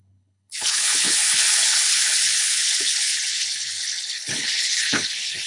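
Pieces of steak laid into a hot oiled frying pan, sizzling loudly from about half a second in, with a few light knocks in the sizzle.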